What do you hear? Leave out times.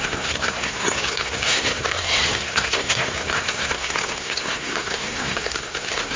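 A pair of donkeys pulling a cart at a walk on a gravel road: a steady crunch of wheels and hooves on gravel, with irregular sharp clicks and clinks from the harness and trace chains.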